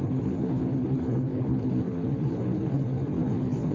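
Jet airliner's engines and airflow in flight, heard inside the passenger cabin at a window seat over the engine: a low, even drone with a steady hum under it.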